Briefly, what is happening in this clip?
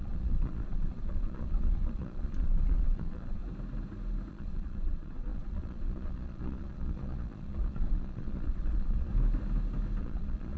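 Off-road vehicle driving along a rough dirt trail, with engine and tyre noise under a heavy low rumble.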